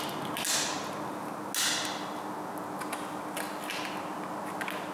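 Vinyl wrap film crackling and ticking as it is stretched and pressed into the corners of a brake caliper with a small hand tool. It comes as a series of separate sharp clicks, the loudest a crackle just under two seconds in, over a faint steady hum.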